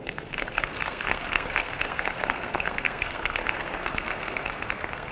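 Audience applauding, many separate claps in a steady patter.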